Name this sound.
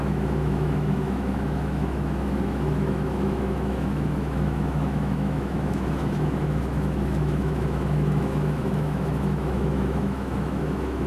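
machine hum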